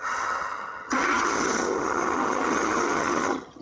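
The Ecto-1's car engine cranking briefly, then catching and running loud for about two and a half seconds before cutting off suddenly.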